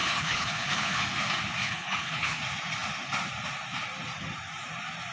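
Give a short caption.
Container freight train's wagons rolling on the rails, a steady rumble that slowly fades as the last wagon passes and the train moves away.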